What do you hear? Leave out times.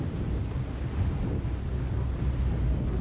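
Water rushing and spraying as a crocodile-shaped jet-ski boat of a Zierer Inno Heege ride is pulled fast through its water channel, with wind buffeting the microphone. The noise is steady, with no breaks.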